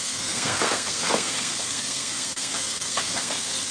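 Steady sizzling hiss of food cooking on the stove.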